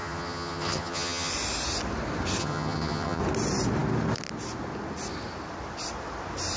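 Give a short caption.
Aerosol spray-paint can hissing in short bursts as paint is sprayed.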